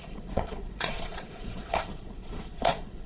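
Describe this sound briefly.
A hand mixing raw minced chicken with chopped coriander, mint and spices in a steel bowl: irregular soft squishes and clicks.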